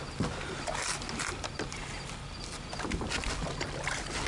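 Light knocks and clicks of a fishing kayak and its gear moving on the water, scattered through, with the strongest knock about half a second in, over a steady low rumble.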